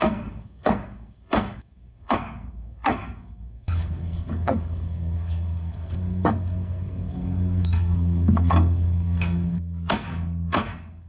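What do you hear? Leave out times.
A long-handled hammer knocking the timber frame of a tank stand down to level, with sharp wooden knocks.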